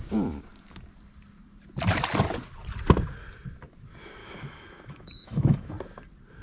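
Knocks and handling noises in a small fishing boat: a rush of noise about two seconds in, a sharp knock a second later, and a dull bump near the end.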